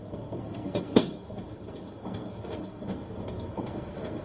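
1960 Chevrolet Impala's two-speed electric windshield wiper motor running, the wipers sweeping across the glass while the washer pump on the motor spritzes water a little at a time, with light mechanical clicking and one sharp knock about a second in.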